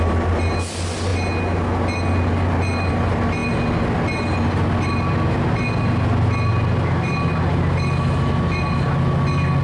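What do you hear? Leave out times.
Diesel-electric commuter locomotives idling with a steady low rumble, broken by two short sharp hisses of air.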